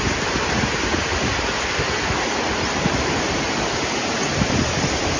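Wind buffeting the microphone in irregular low gusts, over the steady wash of surf on the beach.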